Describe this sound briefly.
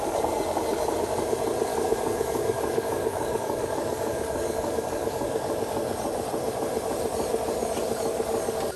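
Radio-controlled model truck's drive running steadily as it crawls over rough ground.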